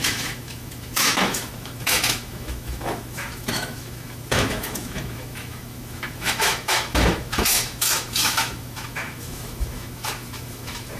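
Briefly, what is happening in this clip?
Irregular sharp clicks and knocks, some in quick runs of several, over a faint steady low hum.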